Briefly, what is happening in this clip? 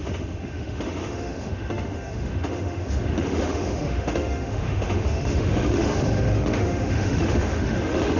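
Train horn sounding four blasts, long, long, short, long, the pattern used for a grade crossing. The last blast drops in pitch as the locomotive passes, and the train's cars follow, rumbling with a rhythmic clickety-clack of wheels over rail joints.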